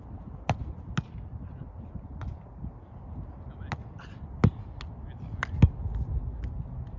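Sharp slaps of hands and forearms striking a volleyball during a beach volleyball rally: a string of separate hits, the loudest about four and a half and five and a half seconds in. A low rumble of wind on the microphone runs underneath.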